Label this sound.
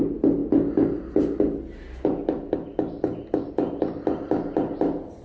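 rubber mallet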